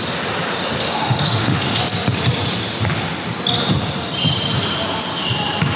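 Basketball game on an indoor court: a ball bouncing on the floor in irregular thuds, with players' voices in the background.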